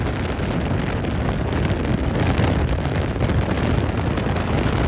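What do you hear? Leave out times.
Wind buffeting the microphone of a moving boat, mixed with the rush of the boat through the water.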